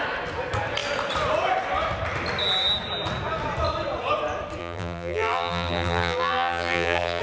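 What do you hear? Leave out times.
Volleyball play in a large reverberant gymnasium: players' voices calling and talking, with balls hitting hands and bouncing on the hardwood floor as repeated sharp knocks. A few short, high squeaks of sneakers on the floor.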